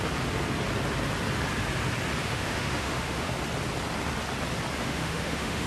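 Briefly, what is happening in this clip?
Heavy rain falling steadily, with scattered sharp ticks of drops striking a nearby surface.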